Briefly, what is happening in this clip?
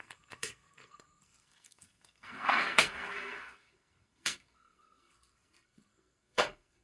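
Wet clay being slapped and pressed by hand onto a mud wall being plastered.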